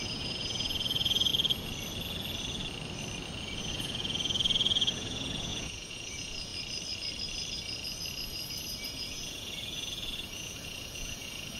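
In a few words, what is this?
insect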